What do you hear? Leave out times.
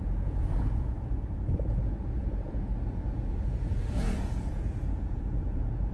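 A car driving along a road: a steady low rumble of engine and tyres, with a few brief faint noises over it.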